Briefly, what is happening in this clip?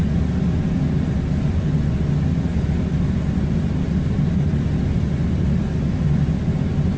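Steady, loud low-pitched rumble with a faint hum in it, never changing.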